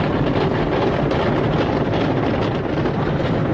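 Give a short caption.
Automatic car wash working over the car, heard from inside the cabin.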